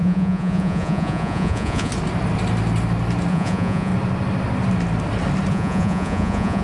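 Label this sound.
bus engine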